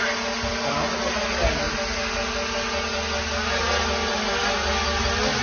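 DJI Mini 4 Pro quadcopter's propellers and motors whining steadily as the small drone flies, the pitch of the whine wavering slightly a few times.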